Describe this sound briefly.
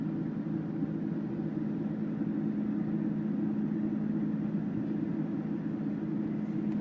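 Boeing 747-400 jet engines and airflow heard from inside the cabin in flight after takeoff: a steady, unchanging drone with a low hum.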